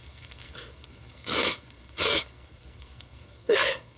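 A woman crying: three short, sharp sniffles, the last with a brief catch in her voice.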